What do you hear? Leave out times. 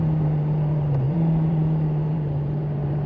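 2024 Honda CB650R E-Clutch's 649 cc inline-four engine and exhaust running at road speed, with wind rush.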